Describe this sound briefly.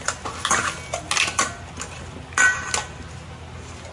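Boiled mussel meats being handled and dropped into a glass bowl.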